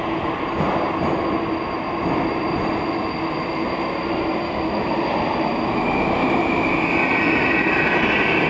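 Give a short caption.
A Baltiets metro train pulling out of the station and running off along the platform: a loud, steady rushing rumble of wheels and running gear.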